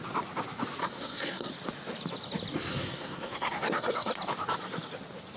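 Black Labrador panting close by, soft quick breaths with a few louder huffs a little before the end.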